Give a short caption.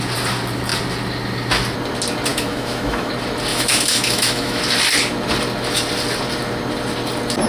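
Fresh spinach being picked over and cut with a knife on a wooden cutting board: light rustling and snapping of crisp leaves and stems.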